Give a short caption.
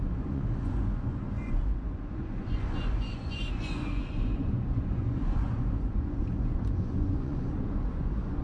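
Car driving on a city road, heard from inside the cabin: a steady low rumble of engine and tyre noise with passing traffic.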